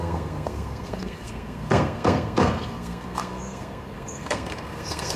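Three loud knocks on a wooden front door, about a third of a second apart, each with a short ring, while birds chirp faintly.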